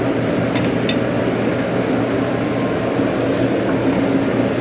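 Steady drone of restaurant ventilation fans, with a low hum and a steady mid-pitched tone running through it. A couple of faint clicks sound about a second in.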